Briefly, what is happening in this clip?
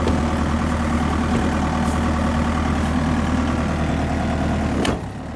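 Mini excavator engine running steadily.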